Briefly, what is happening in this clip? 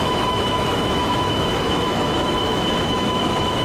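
Coupled E3 and E2 series Shinkansen trains pulling into the platform and braking.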